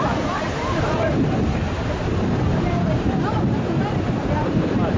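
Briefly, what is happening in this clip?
Steady rushing noise of the Niagara River rapids far below, mixed with wind on the microphone. Faint voices talk in the background.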